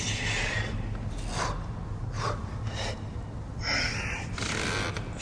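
A man's short, strained breaths and exhalations, about six at irregular intervals, as he strains to stretch.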